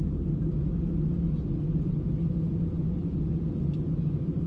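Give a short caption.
Airbus A320 cabin noise: the jet's engines and airframe making a steady low rumble, heard from inside the passenger cabin. A few faint clicks come in over it.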